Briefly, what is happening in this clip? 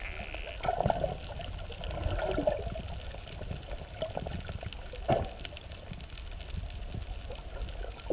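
Muffled underwater sound picked up by a submerged camera: a steady low rumble with irregular gurgles and scattered clicks. There are a few sharp knocks.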